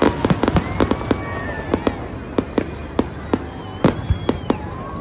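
Aerial fireworks display: a rapid, irregular series of bangs and crackles from bursting shells, dense at first and thinning to scattered pops after the first second or so.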